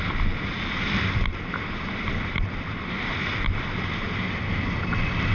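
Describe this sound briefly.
Gravity-powered carrilana racing cart rolling fast down an asphalt road: a steady rumble of its small hard wheels on the tarmac and the rattle of the cart body.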